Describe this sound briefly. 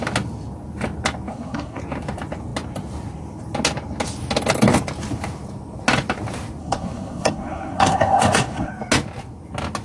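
Irregular clicks and knocks of a metal Allen key and hands working a Chevrolet's automatic gear selector and its plastic console trim; the gear lever is broken and jammed.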